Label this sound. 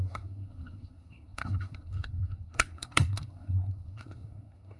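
stove burner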